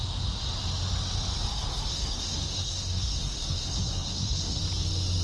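Steady chorus of crickets and other night insects, a continuous high trill, over a constant low hum.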